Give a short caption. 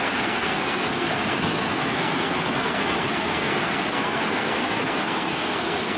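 Steady, even rushing noise with no distinct events, of the kind made by wind or moving water, with a faint steady hum underneath.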